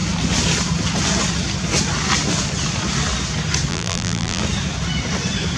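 Steady wind rumble on the microphone, with dry leaves crackling briefly a few times.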